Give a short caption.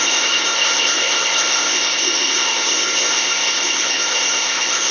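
Metal lathe running and turning aluminium bar stock, the tool cutting it to shape as a copy attachment follows a template.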